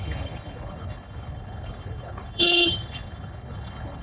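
A single short horn honk of one steady pitch, about two and a half seconds in, over faint voices and outdoor background noise.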